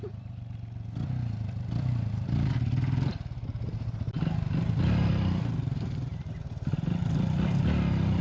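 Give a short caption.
Small motorcycle engines revving and idling, the engine note swelling and falling several times.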